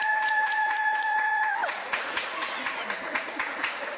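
Hands clapping in a quick, uneven run. Over the clapping, a high voice holds one long steady note that breaks off a little under two seconds in.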